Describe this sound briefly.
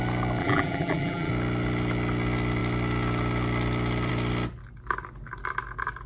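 Café Affetto automatic espresso machine's 20-bar pump buzzing steadily while it pushes espresso through into the cup.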